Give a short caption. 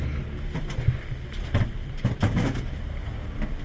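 Station machinery of a Doppelmayr detachable gondola running with a steady low hum. The cabin gives several sharp clattering knocks as it is boarded and rolls through the station.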